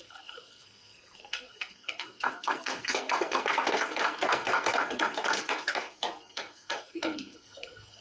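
A small group clapping hands, starting about one and a half seconds in, growing quickly, then thinning out and stopping shortly before the end.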